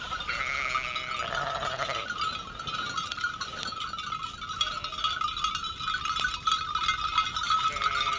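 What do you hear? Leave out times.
Sheep bleating repeatedly, about nine short calls, over a steady high ringing of sheep bells.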